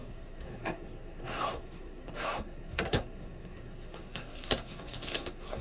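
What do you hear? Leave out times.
Cardboard trading-card boxes (Topps Triple Threads) being handled and opened by hand: scattered rubbing and scraping of cardboard against fingers and the tabletop, with a few sharp clicks.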